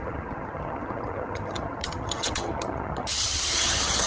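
Low steady outdoor background with a few faint clicks. About three seconds in, a steady hiss of tall grass and weeds rustling and brushing against clothing begins as a person pushes through a reedy thicket.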